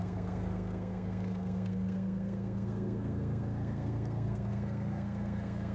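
Kubota utility vehicle's engine running at a steady speed while driving across a field, a loud, even drone with the rumble of the ride over rough ground.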